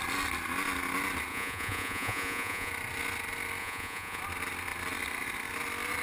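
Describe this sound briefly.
Vintage 125 cc two-stroke motocross bike ridden slowly, heard from a helmet-mounted camera.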